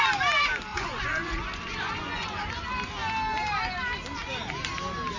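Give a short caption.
Several voices shouting and cheering at once from the sidelines of a football game.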